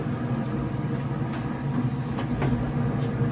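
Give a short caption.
Traeger pellet grill's fan running with a steady hum while the lid is open, with a few sharp clicks of a spatula on the metal grate.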